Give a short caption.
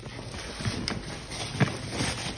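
Soft rustling of a towel and bedding being spread and tucked under a nursing manikin's hips, with a few faint knocks from handling the manikin.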